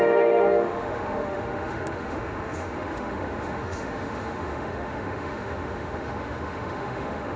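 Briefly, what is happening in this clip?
Diesel freight locomotive's multi-chime air horn sounding the grade-crossing signal.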